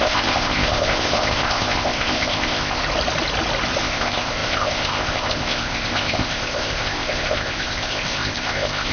Sound effects > Animals
The stream in El Prieto Canyon near Altadena, California, USA. the night of February 26, 2020. recorded with the Zoom H1 onboard mics. Begins with the frogs silent, then they build up.
forest, frogs, night, stream